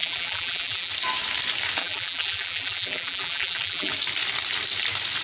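Ghati kachu (taro corm) pieces frying in mustard oil in a wok, a steady sizzle full of fine crackles. A few faint taps sound through it.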